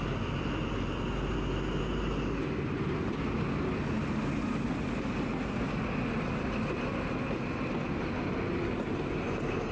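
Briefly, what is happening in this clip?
Diesel trains passing through a station.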